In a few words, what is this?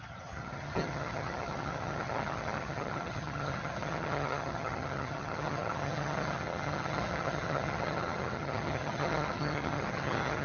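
truck engine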